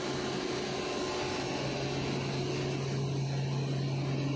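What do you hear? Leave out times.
Steady loud machinery noise of a PVC cling film extrusion line running.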